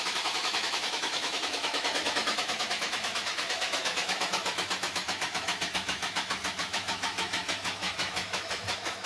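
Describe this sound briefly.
Hotpoint front-loading washing machine running loud with its drum spinning, a steady motor hum under heavy noise.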